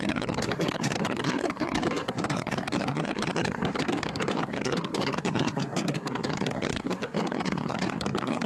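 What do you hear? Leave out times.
Steady rush of wind and road noise from a car travelling at highway speed, with the wind buffeting the phone's microphone.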